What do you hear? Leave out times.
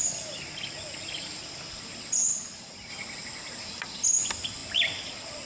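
Wild birds singing on a forested mountain slope: scattered short chirps and brief high calls from several birds, over a steady high-pitched insect drone.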